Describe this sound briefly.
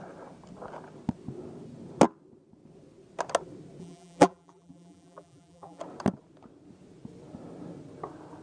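Paintball markers firing single shots: about eight sharp pops spread irregularly, some in quick pairs.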